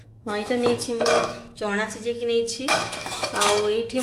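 Stainless-steel pot lids and containers clanking as they are handled, lifted and set down, several knocks each followed by a brief metallic ring.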